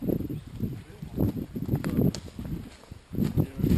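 Footsteps of a walker on a forest path thick with dry fallen leaves, an irregular run of low thuds close to the microphone.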